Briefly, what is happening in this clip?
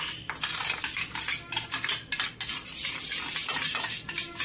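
Steel spoon clinking and scraping against a small stainless steel bowl as cornflour is spooned in and stirred with water into a slurry.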